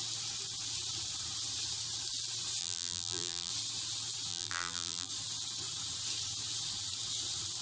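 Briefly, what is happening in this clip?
Sliced onions, garlic and dried chilli sizzling steadily in hot oil in a nonstick frying pan, with a steady low hum underneath. A few faint scrapes come from a wooden spatula stirring the pan.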